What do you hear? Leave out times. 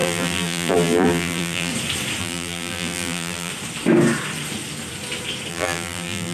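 Whole potatoes frying in oil in a wok, a faint sizzle that slowly fades, with a spatula knocking against the pan now and then.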